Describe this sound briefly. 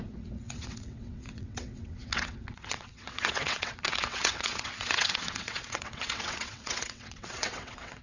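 Brown kraft paper bag being handled, folded and creased by hand: irregular crinkling and rustling that comes and goes with short pauses.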